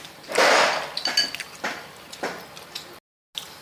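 Chopsticks and a metal spoon clinking against ceramic bowls of noodle soup: several sharp, ringing clinks, after a short, loud noisy burst about half a second in. The sound cuts out completely for a moment near the end.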